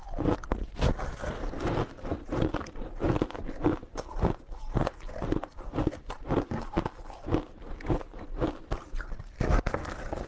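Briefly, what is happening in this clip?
Close-miked biting and chewing of a block of crunchy frozen purple ice.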